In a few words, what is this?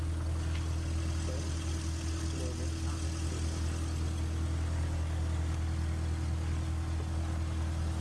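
engine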